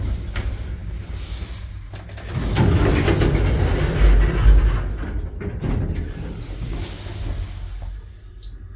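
Lift doors being worked: rumbling and clatter with a heavy low thud about four and a half seconds in, then lighter rattling that fades near the end.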